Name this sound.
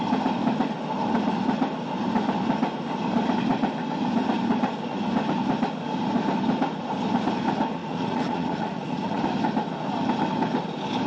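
train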